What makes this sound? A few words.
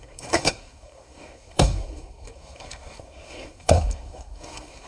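digging hoe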